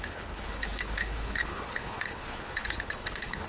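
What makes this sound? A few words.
Geiger counter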